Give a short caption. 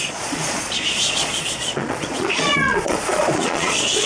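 Kittens mewing.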